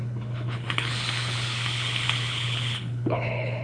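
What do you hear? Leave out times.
A long draw on a Goon rebuildable dripping atomizer with dual Clapton coils, fired at 75 watts on an RX200 mod.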